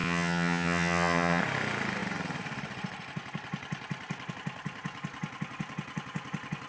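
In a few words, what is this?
small engine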